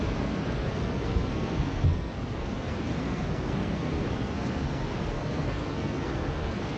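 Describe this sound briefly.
Rushing water of a nearby waterfall and its cascading river: a steady, even noise with no break, with a few light knocks.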